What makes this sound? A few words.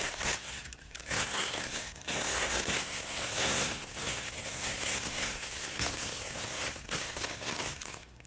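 gift wrapping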